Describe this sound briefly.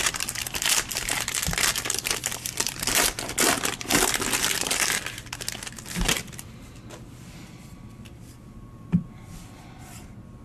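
Trading-card box being opened with scattered taps and rustles.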